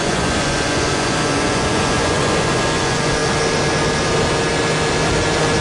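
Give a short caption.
Beta RR50 supermoto's 50cc two-stroke engine running at fairly steady revs while riding, with a thick rush of wind noise on the microphone.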